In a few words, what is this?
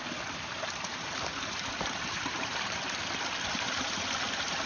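stream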